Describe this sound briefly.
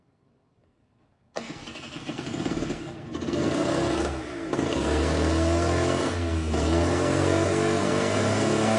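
Small two-stroke scooter engine started through its new, very long homemade welded exhaust.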